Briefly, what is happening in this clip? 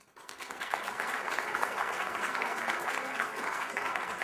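Audience applauding.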